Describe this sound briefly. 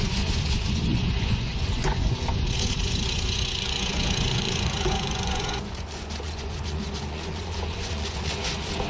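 Rail bike rolling along a railway track: the steady rumble and hum of its guide wheels running on the steel rails.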